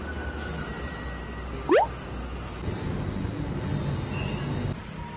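Steady city traffic noise from a busy street of cars and motorbikes. About one and a half seconds in there is one loud, short sound that rises sharply in pitch.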